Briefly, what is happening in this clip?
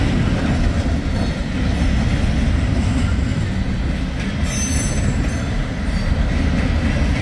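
Wheeling & Lake Erie freight train rolling past.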